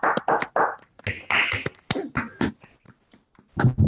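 Hand clapping heard over a video call: sharp separate claps, about five a second at first, thinning out and stopping after nearly three seconds, with a short low sound just before the end.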